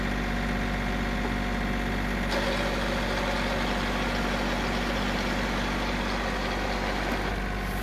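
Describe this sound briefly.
John Deere 3038E compact tractor's three-cylinder diesel engine running steadily at idle.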